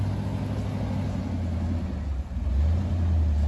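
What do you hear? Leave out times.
1970s Ford F-series pickup's engine running as the truck drives and pulls in.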